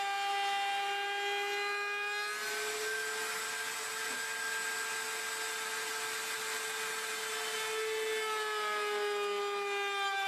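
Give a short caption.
Table-mounted wood router running with a steady high whine while it rounds over the edge of an eastern red cedar board.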